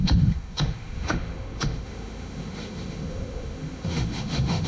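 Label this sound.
hammer and saw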